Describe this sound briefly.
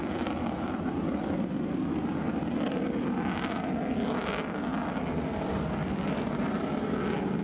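Twin AL-31FP turbofan engines of a Sukhoi Su-30MKM fighter: a loud, continuous jet roar as it lifts off and climbs away, with a slowly wavering, sweeping pitch as the aircraft moves across the sky.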